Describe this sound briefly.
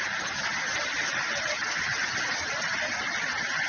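Steady rush of heavy floodwater pouring down stone steps in torrential rain: a constant, even hiss-like noise that doesn't let up.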